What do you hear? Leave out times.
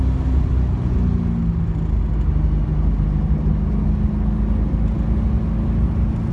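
1975 Pontiac Trans Am's V8 engine heard from inside the cabin, driving under power.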